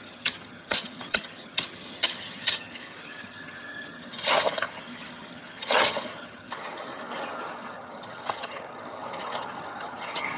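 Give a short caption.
Insects drone in a steady high tone throughout. Over it come sharp clicks and knocks from hand digging and moving soil.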